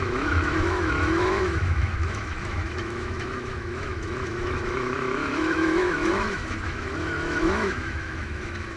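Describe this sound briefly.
Dune buggy's Suzuki 600 motorcycle engine revving hard up and down as it is driven along a rough grass track, with wind buffeting on the microphone.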